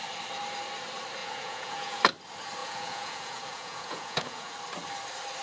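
A pickup truck's crew-cab door shuts with one sharp thump about two seconds in, and a softer latch click follows near the end, over a steady hum from the truck.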